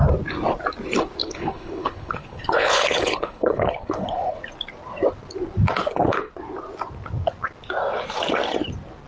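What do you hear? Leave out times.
Close-miked eating sounds.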